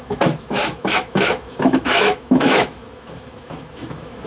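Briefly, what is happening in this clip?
Hive tool scraping and knocking on the wooden hive body and frames, cleaning them out: a long run of short, irregular scrapes, with a couple of brief pauses.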